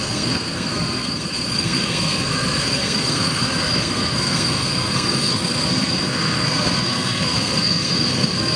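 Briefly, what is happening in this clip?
Aero L-29 Delfin's single Motorlet M-701 turbojet running with a steady high whine over a broad rush of jet noise as the jet lands and rolls out along the runway.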